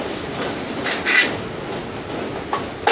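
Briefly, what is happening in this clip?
Handling noises from a bottle and a tissue.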